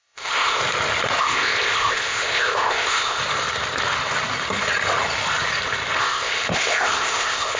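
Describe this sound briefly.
Mutton curry sizzling in a metal kadai while a metal spatula stirs it, with a few sharp clicks and scrapes of the spatula against the pan.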